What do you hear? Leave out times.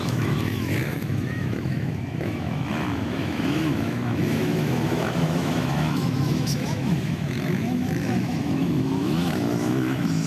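Motocross dirt bike engines racing on a dirt track, revving up and down as the riders take the jumps.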